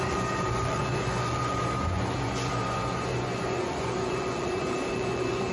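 Steady hum of machine-shop equipment and ventilation, a low drone with faint steady tones over it, and a single low thump about two seconds in.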